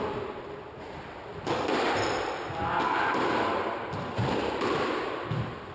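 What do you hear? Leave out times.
Squash rally.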